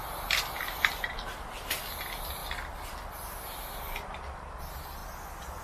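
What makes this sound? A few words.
spray can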